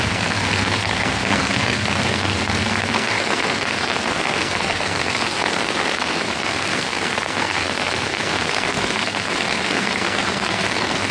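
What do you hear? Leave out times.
Heavy rain falling on a wet road, a steady even hiss.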